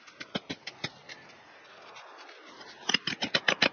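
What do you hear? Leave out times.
Scraping and clicking from garden cleanup work, coming in runs of rapid clicks.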